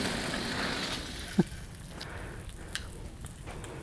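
Air hissing out of two released balloons as they shoot along a string toward each other, the hiss fading away within about a second. A brief squeak comes about one and a half seconds in.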